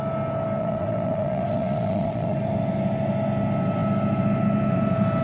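Diesel locomotive approaching, its engine running with a low rumble under a steady high-pitched whine, growing slowly louder as it nears.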